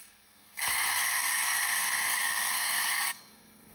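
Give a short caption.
A nozzle hissing into the jets and passages of a 1993 Kawasaki KX250 carburettor while it is being cleaned.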